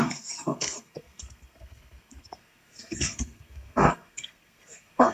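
Computer keyboard keys being typed: an irregular run of short clicks in small clusters, with pauses between them.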